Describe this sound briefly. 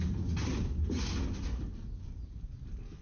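Manual pallet jack rolling a heavy crate across a truck's ribbed metal liftgate: a run of clanks and rattles over a steady low rumble.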